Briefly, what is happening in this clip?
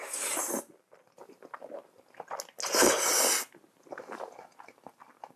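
Close-miked mouth sounds of eating creamy fettuccine pasta with shrimp and broccoli: wet chewing full of small smacking clicks.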